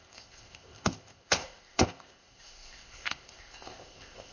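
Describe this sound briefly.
A wooden pestle pounds green oleaster fruit (nhót) in a plastic bowl set on a wooden chopping board, crushing them. About ten sharp knocks come at an uneven pace, some in quick runs of two or three.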